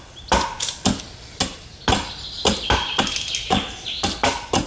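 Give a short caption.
Bottoming adze chopping into a wooden Windsor chair seat blank to hollow out the seat.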